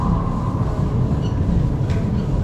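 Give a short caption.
Racquetball play on an enclosed court under a steady low rumble.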